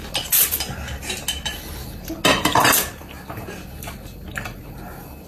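Chopsticks and ceramic bowls and plates clinking and knocking during a meal: a few scattered knocks, with the loudest run of several knocks about two and a half seconds in.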